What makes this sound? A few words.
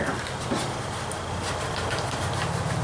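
battery cable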